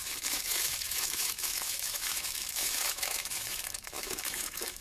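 Crinkly wrapper of a small L.O.L. Surprise blind-bag accessory being crumpled and peeled open by hand, an uneven run of crackles.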